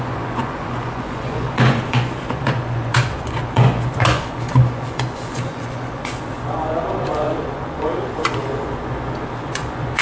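Sharp, light clicks and taps, about a dozen scattered irregularly, as steel tweezers and fingers work against the plastic shell of a Samsung Galaxy Tab 3 tablet, over a low steady hum.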